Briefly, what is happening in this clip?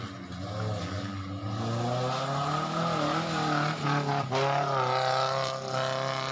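Engine of an engine-swapped Suzuki Jimny off-roader revving up and down as it drives over rough ground.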